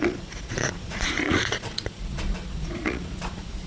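Singer 111W153 walking-foot sewing machine turned over slowly by hand at the handwheel: scattered light clicks and taps from the needle-bar and presser-foot mechanism, the loudest about a second in.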